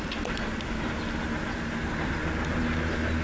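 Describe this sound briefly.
Pt47 steam locomotive approaching with its train: a steady low rumble and hum that slowly grows louder.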